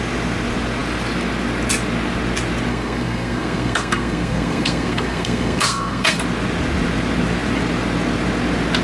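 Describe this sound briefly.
Scattered clicks of hand tools on metal under the hood.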